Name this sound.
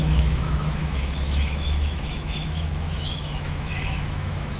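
jet aircraft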